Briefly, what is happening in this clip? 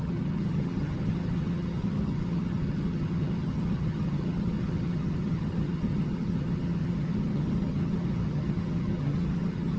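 Jet airliner cabin noise while taxiing: the engines running at low taxi power, heard from inside the cabin as a steady low rumble with a faint steady hum above it.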